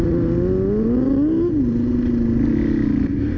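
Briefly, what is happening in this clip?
Motorcycle engine heard from the rider's seat while riding on dirt.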